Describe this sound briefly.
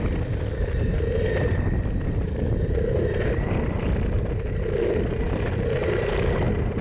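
Electric skateboard rolling fast over paving stones: a steady wheel rumble with scattered clatters over the joints, and a faint steady high whine from the drive running through it.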